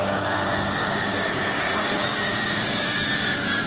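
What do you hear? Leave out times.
Large radio-controlled scale Sea King helicopter model flying low, with a steady whine from its drive over the rotor noise.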